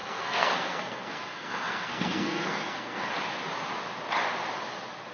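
Ice hockey skates scraping and carving on rink ice: a hiss that swells and fades several times, with a sharp knock near the end.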